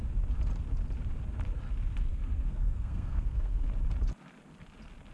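Wind buffeting an action camera's microphone, a loud low rumble with scattered light clicks and rattles, dropping off suddenly about four seconds in.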